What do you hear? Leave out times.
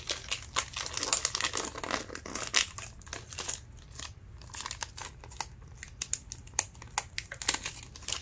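A 2020-21 Panini Hoops trading-card pack wrapper being torn open and crinkled, in uneven bursts of crackling rustle.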